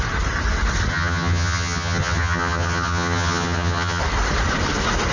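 Train hauled by the CT273 steam locomotive passing at a distance: a steady, even rumble with no whistle.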